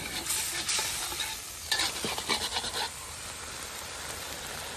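Chili-paste sauce sizzling in a steel wok as a metal spatula stirs it. A few sharp clinks and scrapes of the spatula on the wok come in the first three seconds, then an even sizzle.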